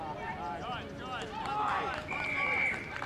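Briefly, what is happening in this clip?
Several voices shouting and calling out around a rugby field during open play.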